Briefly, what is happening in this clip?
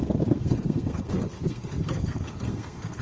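75 hp outboard motor running on a small fishing boat, a steady low rumble, with a few faint scattered clicks.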